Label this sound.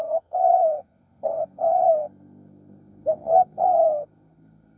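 dove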